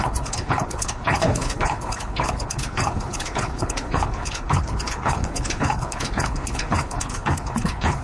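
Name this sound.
ratchet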